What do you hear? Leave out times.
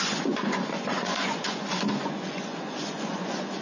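Kitchen clatter of metal utensils and bakeware being handled: a metal batter scoop clinking against a stainless steel pot and moulds, and trays knocking and scraping on a metal baking sheet.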